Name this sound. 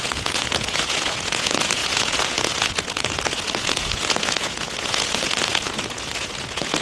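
rain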